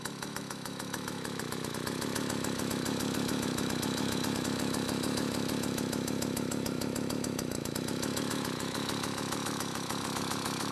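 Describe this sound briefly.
Vintage 1950 Stihl BL chainsaw's 125 cc single-cylinder two-stroke engine running steadily at idle.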